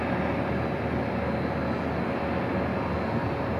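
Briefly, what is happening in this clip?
Steady background rumble with a faint, even hum under it and a few faint ticks.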